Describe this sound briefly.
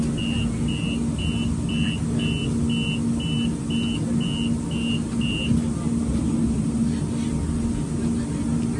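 Voices of a crowd inside a stopped Siemens S200 light-rail car at an underground platform.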